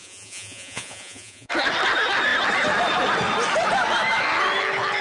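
A burst of many people laughing and snickering at once, cutting in abruptly under two seconds in and stopping just as abruptly, like an edited-in laugh track. Before it, a faint steady hum with a single click.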